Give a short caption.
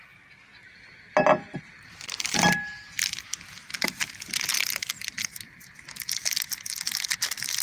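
Clear plastic wrap being torn and crinkled off a multipack of bar soap: a long run of dense crackling, with two sharp knocks before it starts and one after it stops.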